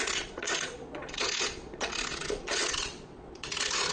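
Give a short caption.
Metal burr carrier and adjustment collar of a flat-burr coffee grinder being fitted and turned by hand.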